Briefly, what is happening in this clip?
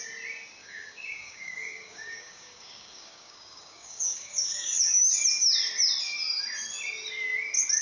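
Dawn chorus of several songbirds: many short chirps and quick falling whistled notes overlapping, at two different pitches.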